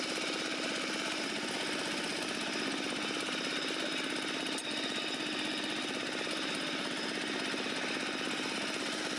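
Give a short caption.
Single-cylinder diesel engine of a two-wheel walking tractor running steadily while the tractor drives along.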